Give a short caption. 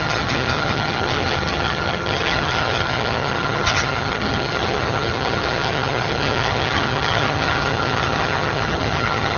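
Diesel locomotive running steadily while freight cars roll past on the next track, with a faint steady whine and occasional clicks from the wheels.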